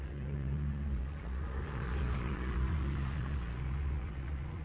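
A motor vehicle engine passing by, a steady low hum with a rushing noise that swells to a peak near the middle and then eases off.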